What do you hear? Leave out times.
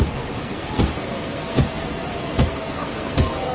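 Ambient background track.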